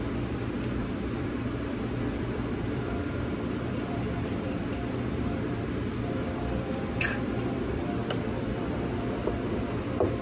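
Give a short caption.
Eggs being cracked and separated over a bowl: a few sharp taps and cracks of shell.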